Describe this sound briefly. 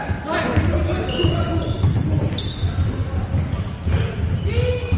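Basketball being dribbled on an indoor court during play, its bounces mixed with players and coaches shouting, all echoing in a large sports hall.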